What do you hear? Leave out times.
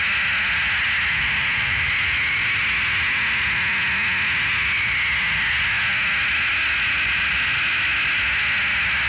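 Droning experimental noise score: a steady hiss over a low rumble.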